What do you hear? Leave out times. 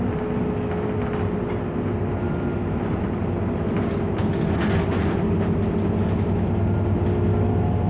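Heuliez GX 327 city bus under way: a steady low engine and drivetrain drone, with a whine that rises and falls in pitch as the bus changes speed, and scattered knocks and rattles.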